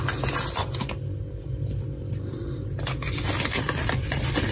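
Soft rustling and crinkling of paper rupiah banknotes being handled, with scattered light clicks and taps and a quieter lull in the middle.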